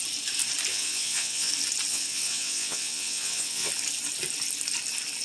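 Pork, peppers and onions sizzling steadily in a hot skillet, a continuous frying hiss, with a few faint scrapes and taps of a wooden spatula stirring them.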